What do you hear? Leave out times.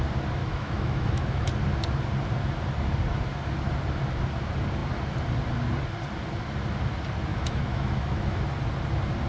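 A steady low mechanical hum runs throughout.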